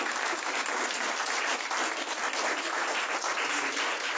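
A small group of people applauding, a steady patter of many hand claps.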